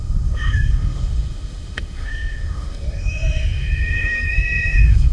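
Long-haired brown tabby-and-white cat meowing three times: a short falling meow, a brief one, then a long drawn-out meow lasting about two seconds.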